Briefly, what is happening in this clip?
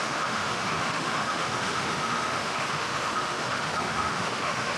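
Model railway trains running on the layout: a steady whir of small locomotive motors with the wheels rattling and ticking along the track.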